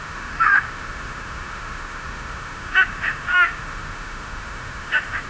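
A bird giving short, harsh caws: one call about half a second in, three in quick succession around the middle, and another quick run near the end.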